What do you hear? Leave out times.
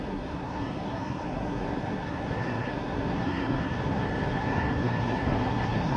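Jet engines of a taxiing Boeing B-47 Stratojet, its General Electric J47 turbojets running steadily at low power: an even, high whine over a broad rushing noise.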